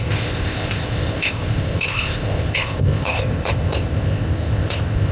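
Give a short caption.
Metal spatula scraping and clanking against an iron wok as flat rice noodles and cabbage are stir-fried, over a steady sizzle.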